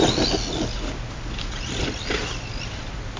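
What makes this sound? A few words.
RC car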